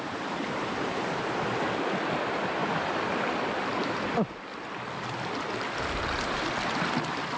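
Shallow rocky stream rushing close to the microphone, with boots wading and splashing through the water. The sound dips briefly about halfway through.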